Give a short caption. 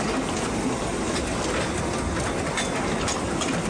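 A 2 ft gauge steam locomotive hauling a passenger train, heard from the carriage behind it: steady running noise, with scattered clicks from the wheels on the rails.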